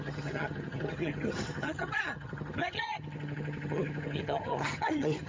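Several people talking among themselves in indistinct, overlapping voices over a steady low hum.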